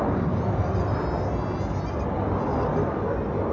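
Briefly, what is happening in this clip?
F-16 fighter jet's single engine running loud through a display pass, a sustained jet noise whose tone sweeps and shifts as the aircraft moves across the sky.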